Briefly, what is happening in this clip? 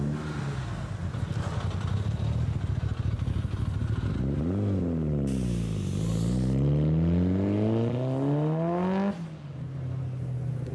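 Engines of lowered, modified cars pulling away one after another. One car accelerates hard.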